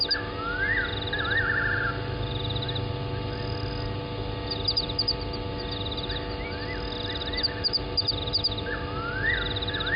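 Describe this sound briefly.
Night chorus of frogs and insects at a bush waterhole.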